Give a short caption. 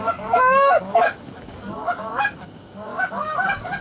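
A flock of Canada geese honking: many short, overlapping honks in quick series.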